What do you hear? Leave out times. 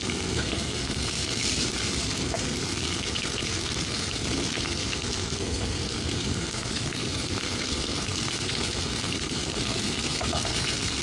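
Flour-dredged crappie fillets frying in hot oil in a cast-iron skillet.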